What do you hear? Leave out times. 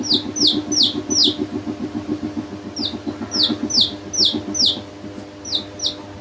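Baby chicks peeping: short, high, falling notes in quick runs of two to five, repeated throughout over a steady low hum.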